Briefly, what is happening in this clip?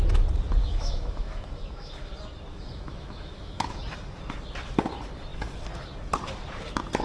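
Tennis rally on a clay court: rackets striking the ball and the ball bouncing, heard as a string of sharp, irregularly spaced pops.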